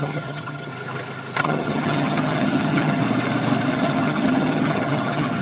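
Motorboat engine heard across the water: it comes up suddenly about a second in and then runs steadily, churning white water at the stern.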